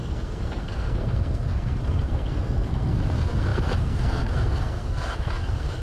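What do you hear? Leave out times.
Wind buffeting the microphone of a skier's camera while skiing downhill, a steady low rumble.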